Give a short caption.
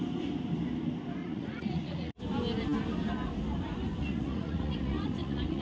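Electric suburban local train rumbling steadily.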